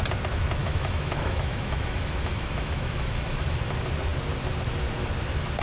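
Swiss Army knife scraping and picking dead bark off juniper deadwood: a few light clicks about half a second in and a sharp click near the end, over a steady low rumble.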